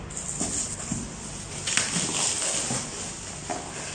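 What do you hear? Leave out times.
Plastic bubble wrap rustling and crinkling as it is pulled off a cardboard box, in faint irregular bursts.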